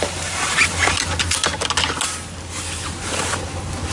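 A quick run of sharp mechanical clicks over about a second and a half, the loudest near the middle and at the end: the rear-mounted cocking lever of a Reximex Zone PCP air rifle being worked after a shot to cock it for the next one.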